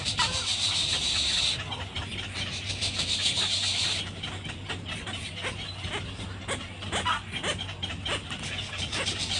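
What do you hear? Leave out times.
Egret nestlings calling to be fed.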